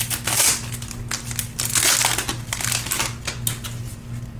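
Foil wrapper of a trading-card pack crinkling and crackling as it is torn open and peeled back from the cards, in irregular bursts that die down near the end.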